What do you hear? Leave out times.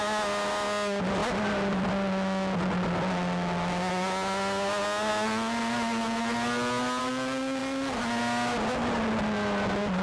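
Onboard sound of a Star Mazda formula car's Mazda rotary engine at racing speed.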